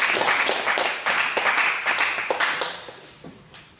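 A small congregation applauding in a hall. The clapping dies away about three seconds in.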